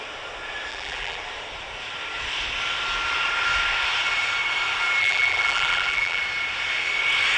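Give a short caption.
Boeing KC-135R Stratotanker's four CFM56 turbofan engines running at taxi power: a steady jet rush with a high, even whine.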